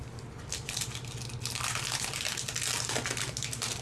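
Plastic wrapper of a Magic: The Gathering booster pack crinkling as it is opened, growing busier from about a second in and loudest in the second half.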